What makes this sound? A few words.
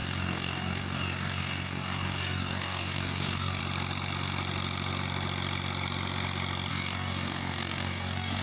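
tractor engine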